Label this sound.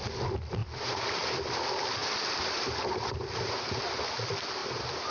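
river rapids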